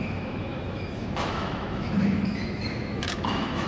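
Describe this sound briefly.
Badminton rally.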